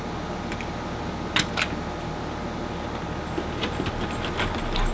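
Two sharp clicks close together about one and a half seconds in, the latch of a storm door being opened, then faint scattered ticks as a dog steps out onto a wooden deck.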